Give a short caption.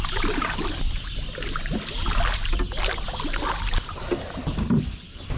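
Irregular knocks and water sounds from a fishing kayak as it is handled on the water, over a low rumble.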